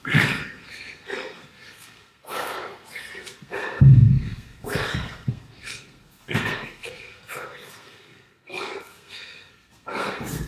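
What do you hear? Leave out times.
A man breathing hard from exertion.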